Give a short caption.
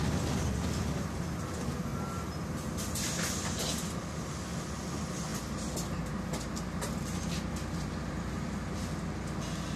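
Solaris Urbino 12 city bus under way, heard from inside the passenger cabin: steady engine and road noise.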